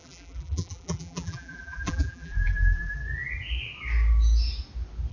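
Computer keyboard and mouse clicks: a quick cluster of clicks about a second in and a couple more around two seconds. Two low dull thumps, the loudest sounds, fall in the second half, and a thin whistle-like tone holds, then rises and falls away.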